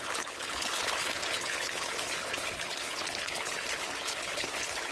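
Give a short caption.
Tofu, peppers and onion sizzling and crackling in a chilli sauce in a frying pan.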